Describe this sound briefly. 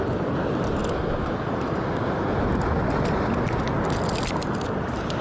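Steady rush of surf and wind buffeting the microphone.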